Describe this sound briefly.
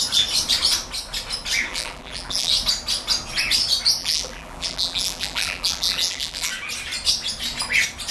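Pet fieldfare calling.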